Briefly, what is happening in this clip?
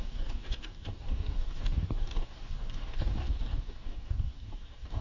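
Mountain bike ridden fast down a rough dirt-and-rock trail: tyres rumbling and the bike clattering over rocks and roots in a dense run of sharp knocks, with a steady low wind rumble on the microphone.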